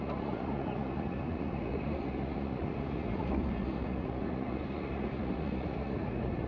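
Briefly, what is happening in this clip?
Steady jet-turbine noise from aircraft on the airport apron, a constant rushing with a faint high whine over it.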